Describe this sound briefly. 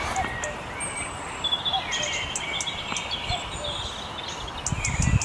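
Small birds chirping and calling in a pine wood, with short repeated calls throughout.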